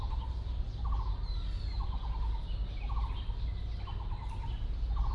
嘉義市孔廟, Chiayi City - Birds sound
in the Park, birds sound